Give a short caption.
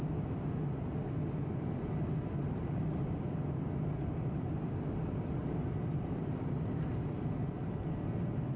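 Airbus A350 cabin noise in flight: the steady, deep drone of its Rolls-Royce Trent XWB turbofans and the airflow, heard from inside the cabin at a window seat.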